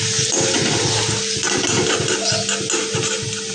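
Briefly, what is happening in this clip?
Chips frying in hot oil in a steel wok, a steady sizzle, with a slotted spoon stirring them and tapping against the pan now and then.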